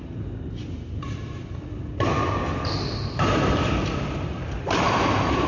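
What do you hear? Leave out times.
Badminton rackets striking a shuttlecock in a rally.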